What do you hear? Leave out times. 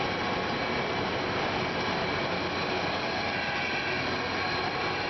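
Potato harvesting machinery running.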